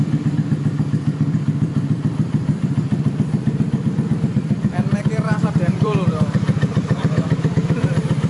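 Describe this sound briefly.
Modified Yamaha NMax scooter's single-cylinder engine idling steadily through an aftermarket brong (open) exhaust, with a fast, even putter that does not rise or fall.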